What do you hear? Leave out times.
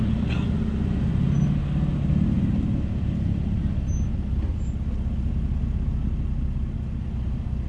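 Toyota FJ Cruiser's 4.0-litre V6 engine running while the truck drives over rough grassland, its pitch rising and falling with the throttle, with scattered knocks and rattles.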